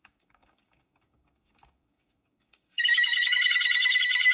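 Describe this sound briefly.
Moluccan cockatoo screaming.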